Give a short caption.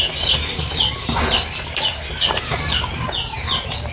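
Eating by hand from steel plates: small clicks of fingers and rice against the plates, with chewing.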